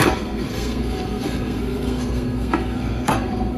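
A small craft magnet clicking onto a refrigerator door, one short sharp click about three seconds in, against quiet room tone.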